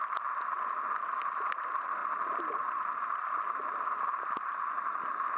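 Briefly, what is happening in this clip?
Underwater water noise picked up by a submerged camera: a steady, muffled hiss with scattered faint clicks.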